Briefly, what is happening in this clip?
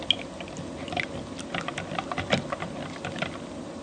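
Silicone whisk beating egg whites in a glass bowl.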